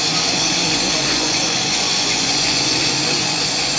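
Steady hiss of a glassworker's gas torch flame as a glass rod is melted in it, with a faint low hum beneath.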